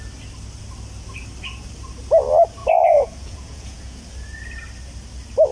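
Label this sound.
dove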